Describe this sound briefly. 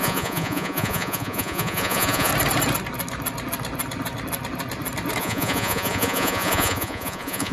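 Longarm quilting machine stitching.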